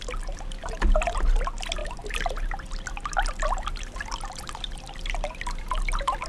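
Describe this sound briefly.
Running water trickling and pouring steadily, with a constant stream of small gurgling, bubbling blips.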